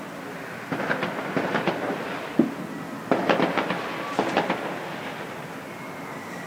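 Distant fireworks: three clusters of rapid crackling bangs, with a single sharper bang about two and a half seconds in. Near the end a faint thin whistle slowly falls in pitch.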